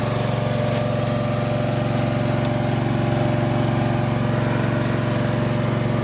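The engine of a Toro Greensmaster 3100 riding greens mower running steadily at an even speed, with a constant low hum.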